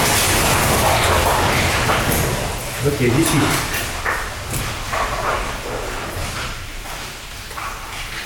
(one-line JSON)
{"title": "Saint-Martin-le-Vinoux, France - Lachal mine", "date": "2017-03-28 11:00:00", "description": "We are exploring a very inclined tunnel. It's hard to find a way inside the underground mine.", "latitude": "45.23", "longitude": "5.73", "altitude": "738", "timezone": "Europe/Paris"}